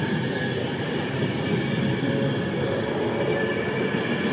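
Avanti West Coast passenger train running past along the platform: a steady rolling rumble of wheels on rail, with a few thin, steady whining tones held above it.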